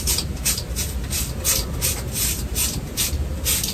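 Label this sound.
razor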